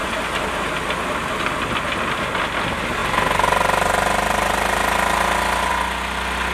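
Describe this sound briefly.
A GM Series II 3800 V6 engine running, heard from beneath the car close to the Getrag 282 transaxle. The transaxle rattles out of time with the engine and the muffler rattles as well, causes the owner has not yet found.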